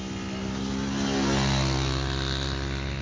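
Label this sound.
ATV engine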